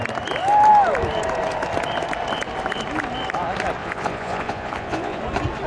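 Stadium crowd applauding and cheering at the end of a marching band's halftime show. Scattered shouting voices ride over the clapping, with one loud shout about a second in.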